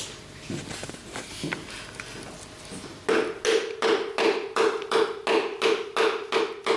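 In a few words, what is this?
tapping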